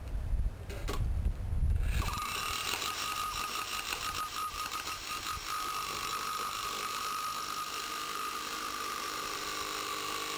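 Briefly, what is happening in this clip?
Bosch 11264EVS rotary hammer with an HS1924 ground rod driver bit, hammering half-inch rebar into the ground.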